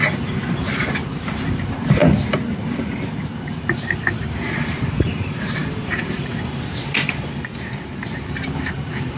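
Plastic spool of copper-coated MIG welding wire being handled and pushed onto a wire feeder's spindle. There is a sharp knock about one and a half seconds in and a smaller one about six and a half seconds in, with light clicks and rubbing between.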